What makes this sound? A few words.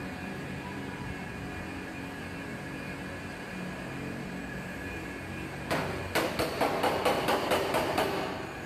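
hammer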